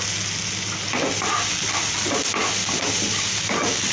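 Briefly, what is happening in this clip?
Chopped green chillies and garlic sizzling in mustard oil in a nonstick frying pan, a steady hiss.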